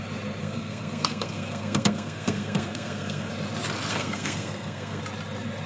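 Cow-dung dewatering machine running with a steady low mechanical hum while it pushes out pressed dung. A few sharp clicks or knocks come between about one and two and a half seconds in.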